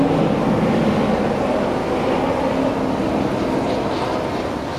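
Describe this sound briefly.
Street traffic passing.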